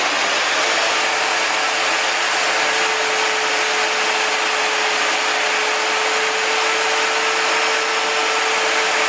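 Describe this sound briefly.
Evolution magnetic drill's motor spinning up with a rising whine and running steadily as it drills into a steel plate.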